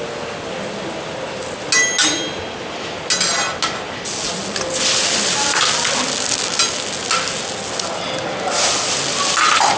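Metal spatulas clinking and scraping on a steel teppanyaki griddle, then eggs cracked onto the hot griddle start sizzling about three and a half seconds in. The sizzle swells again near the end as a second egg goes down, with sharp clicks on top.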